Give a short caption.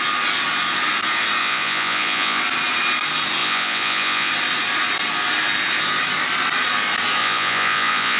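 Twin-shaft multi-blade circular log saw (CBS-200) ripping a burnt log into boards: a steady, even high sawing noise that runs without a break.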